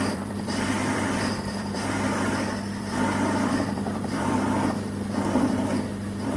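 Small bench metal lathe running with a steady motor hum while the cutting tool turns a cast aluminium workpiece, the cutting noise swelling and fading in stretches of about a second.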